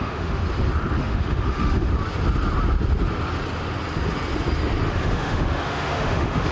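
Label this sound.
road traffic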